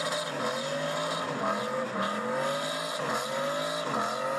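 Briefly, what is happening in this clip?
Turbocharged BMW M60B40 V8 in a Volvo 745 held at high revs in a burnout, the revs wavering up and down as the rear tyres squeal and spin.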